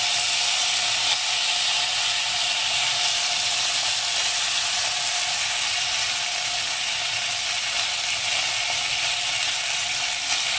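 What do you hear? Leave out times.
Chicken wings frying in hot oil in an enamelled cast-iron pot, a steady sizzle as they brown toward golden brown.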